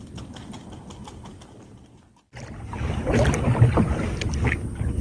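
Small clicks and knocks from fishing gear being handled on a kayak. They are faint at first, then louder after a brief gap about two and a half seconds in.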